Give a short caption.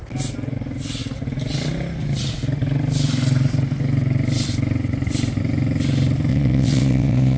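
Small motorcycle engine growing louder as it draws up.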